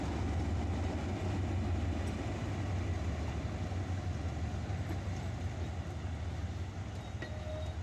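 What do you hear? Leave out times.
HID-class diesel-electric locomotive pulling a passenger train away from the station.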